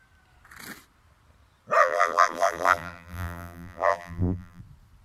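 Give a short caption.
Dog barking: a single bark.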